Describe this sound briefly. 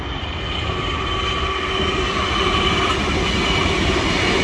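Vintage Tait electric suburban train passing on the far track.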